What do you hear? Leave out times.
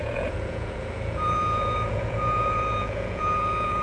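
A vehicle's reversing alarm beeping over and over above a running engine.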